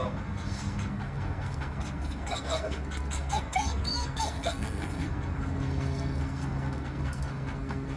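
A dog whimpering: several short, high whines in the middle of the stretch, over a steady low background hum.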